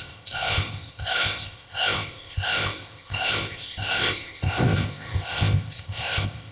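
Wire brush scrubbing back and forth across a cast iron waffle iron plate, scraping off old baked-on waffle residue: regular rasping strokes, about three every two seconds.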